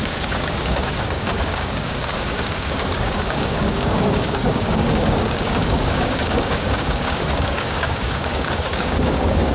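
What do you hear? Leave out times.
Thunderstorm.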